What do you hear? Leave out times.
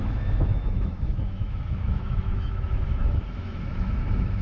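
Mercury Optimax two-stroke outboard motor running under way, with wind and water rushing past.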